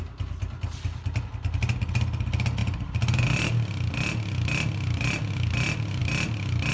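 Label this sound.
motorcycle engine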